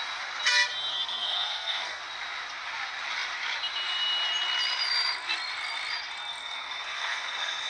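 Road traffic noise with trucks running, a few short high-pitched tones and a sharp knock about half a second in.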